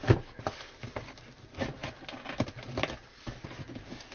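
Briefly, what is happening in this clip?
Scissors cutting through packing tape along a cardboard box seam: irregular snips and crackles of the blades and tape against the cardboard.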